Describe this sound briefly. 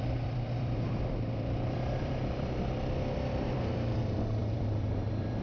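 Quad (ATV) engine running steadily while riding, heard close up from on the machine.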